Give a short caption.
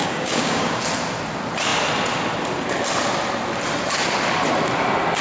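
Badminton rally: rackets striking a shuttlecock back and forth in a series of sharp hits, with the players' footfalls on the court, ringing in a large gym hall.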